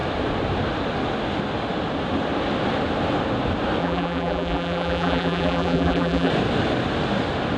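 Sea surf breaking against concrete breakwater blocks: a continuous rushing wash of waves, with a slightly louder break a little past halfway.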